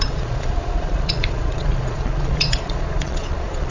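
Metal spoon clinking against a drinking glass while scooping syrupy kolang-kaling (sugar palm fruit): several short sharp clinks spread through, over a low steady hum.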